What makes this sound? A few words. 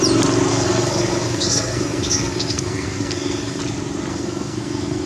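engine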